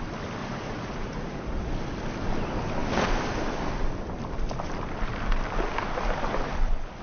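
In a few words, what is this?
surf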